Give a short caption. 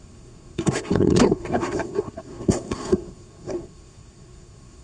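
Handling noise from the camera being picked up.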